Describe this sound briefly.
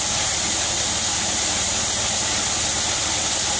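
A 24 by 16 HD hammer mill and its discharge conveyor running steadily while grinding spent shotgun shells, knocking the brass bases off the plastic hulls. It makes a constant high hiss over a low drone.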